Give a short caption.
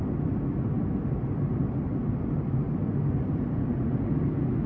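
Steady cabin drone of a Boeing 737-900ER in cruise, heard inside the cabin beside the wing: the CFM56-7B turbofan and rushing air, a deep, even noise.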